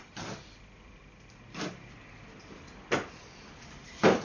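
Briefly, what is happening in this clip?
Cardboard box being handled and opened: rustling and scraping of cardboard as the top flaps are pulled open, with several sharp knocks as the box is shifted and set down on the table.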